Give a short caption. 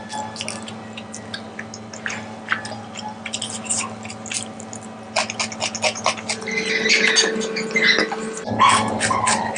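Close-miked chewing of chicken biryani, with many small wet clicks and smacks of the mouth.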